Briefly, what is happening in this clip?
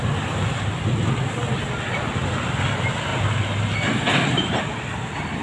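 Mitsubishi Fuso tractor head's 10DC11 V10 diesel engine running with a steady low drone as the truck rolls slowly along a rough, muddy road.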